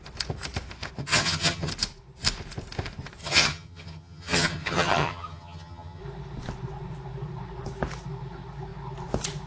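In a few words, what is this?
clicks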